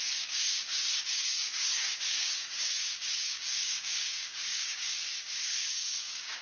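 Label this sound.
sandpaper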